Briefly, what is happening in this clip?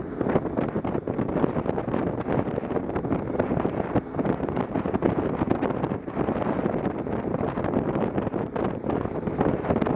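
Steady wind rush buffeting the microphone of a camera on a moving motorcycle at road speed, fluttering throughout, with the motorcycle running underneath.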